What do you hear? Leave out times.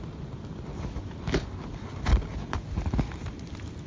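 Pileated woodpecker pecking at a dead tree snag.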